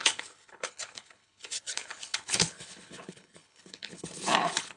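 A sheet of notebook paper being handled and folded by hand into a square: irregular rustling and crinkling, with a louder stretch of rustling near the end.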